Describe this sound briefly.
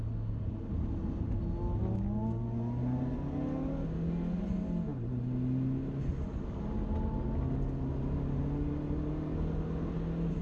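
Vauxhall VX220 Turbo's turbocharged 2.0 four-cylinder engine heard from inside the cabin at speed on track.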